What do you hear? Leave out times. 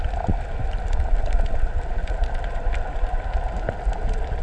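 Underwater ambience picked up by a camera in its housing.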